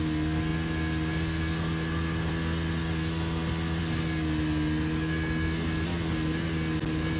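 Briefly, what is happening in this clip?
Yamaha outboard jet-drive motor running under way at a steady throttle.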